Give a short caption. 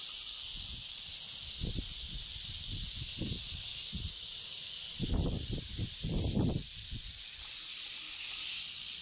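Many rattlesnakes rattling together at a den.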